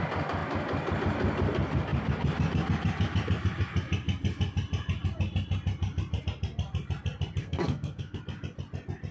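A motorcycle engine running at low revs with an even pulse, loudest about two and a half seconds in and then fading. A single sharp knock comes about seven and a half seconds in.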